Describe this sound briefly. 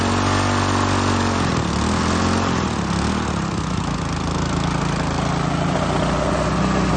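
Small single-cylinder lawn mower engine running steadily, its speed rising and falling a few times.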